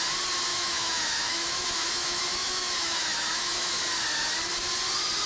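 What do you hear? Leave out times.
FPV quadcopter's motors and propellers whining loudly, the pitch dipping and rising with the throttle.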